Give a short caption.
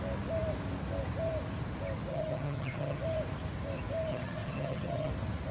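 Spotted doves (terkukur) cooing, a short low note repeated steadily throughout.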